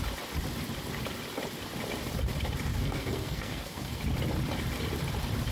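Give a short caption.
Thunderstorm ambience: a low, uneven rumble that swells and fades, with a few scattered faint ticks.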